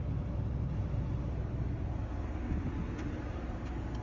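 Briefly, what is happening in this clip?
John Deere 8335R tractor's six-cylinder diesel engine running steadily at a low, even purr, heard from inside the cab.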